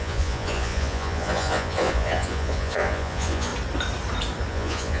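Chopsticks and metal spoons clinking against ceramic bowls and plates as people eat, with two sharper clinks about a second apart near the middle.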